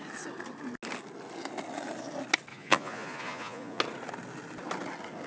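Skateboard wheels rolling over rough pavement with a steady grinding rumble, broken by sharp clacks of the board against the ground, two close together about two to two and a half seconds in and lighter knocks later.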